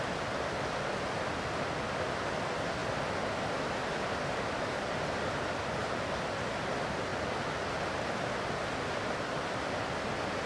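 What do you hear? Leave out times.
Heavy rain falling, a dense, steady hiss with no single drops standing out.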